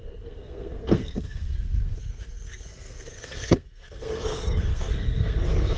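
Arrma Talion 6S RC truck's brushless motor whining up and down in pitch as it is driven over rough dirt, with two sharp thumps of the truck hitting the ground, about half a second in and again near three and a half seconds in, the second the loudest.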